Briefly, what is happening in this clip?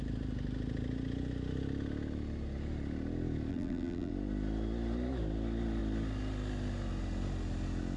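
BMW R1250GS Adventure's boxer-twin engine running under way, the revs rising and falling again and again with the throttle and gear changes.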